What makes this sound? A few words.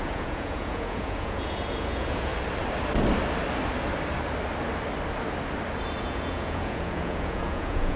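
car hatchback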